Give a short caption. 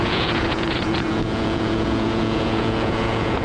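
Outboard motor of an aluminium dinghy running at speed, a loud steady drone whose note shifts slightly now and then, with wind buffeting the microphone.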